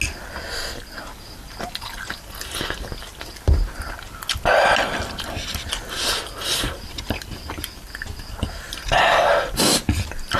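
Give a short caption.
Two people eating spicy instant noodles close to the microphone: wet chewing and slurping.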